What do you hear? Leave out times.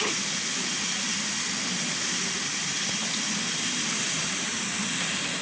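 Steady hiss of a lawn sprinkler spraying water.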